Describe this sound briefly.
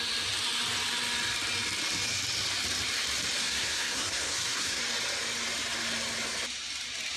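N scale model train running along the track: a hiss of small wheels on rail over a low steady hum, swelling as cars pass close and fading again.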